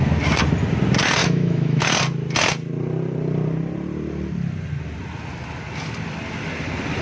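Cordless impact wrench on a long socket extension, running in three short bursts as it tightens the nut on the starter's chain sprocket, over a steady low hum.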